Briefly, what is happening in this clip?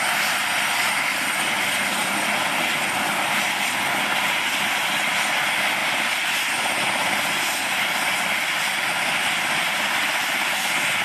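Puma-family twin-turbine military helicopter running on the ground: a steady, unchanging turbine whine and rotor noise.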